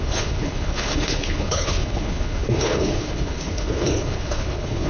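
Forks and knives clinking and scraping against plates and cardboard pizza boxes while people eat, a scatter of short light clicks with the most distinct ones about three and four seconds in.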